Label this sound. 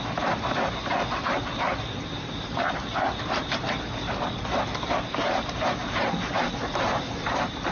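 scrub brush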